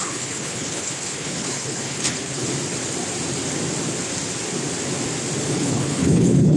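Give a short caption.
Heavy rain falling steadily with a constant hiss.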